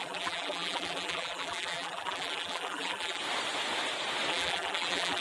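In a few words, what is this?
rain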